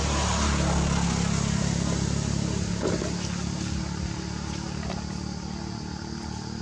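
A motor vehicle's engine running nearby, its low steady hum swelling to its loudest about half a second in and then slowly fading away, with a brief knock about two and a half seconds in.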